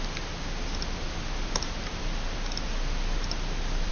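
Computer mouse buttons clicking about half a dozen times at irregular intervals, two of them quick double-clicks.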